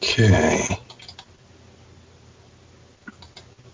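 A man says "okay", then near silence broken by faint computer-mouse clicks: a quick cluster about a second in and another near the end.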